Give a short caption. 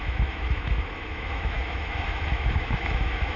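Wind rushing over a helmet-mounted camera and street luge wheels rolling on asphalt during a fast descent.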